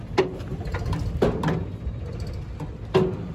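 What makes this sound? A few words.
baler flywheel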